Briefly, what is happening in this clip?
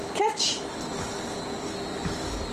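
Speech only.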